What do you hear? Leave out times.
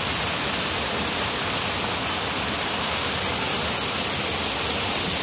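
Steady hiss of running water.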